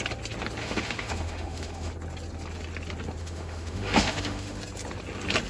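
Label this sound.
wood fire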